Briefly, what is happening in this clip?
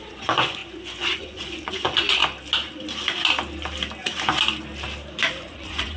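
Kitchen utensils clinking and knocking against a vessel in many quick, irregular taps while chicken is mixed with spice paste.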